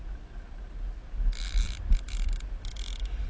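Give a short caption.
Fishing reel ratcheting in three bursts.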